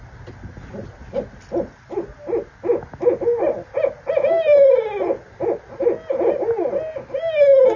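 Two barred owls calling together: a run of short hoots that comes faster and louder from about half a second in, broken twice by a long call that slides down in pitch.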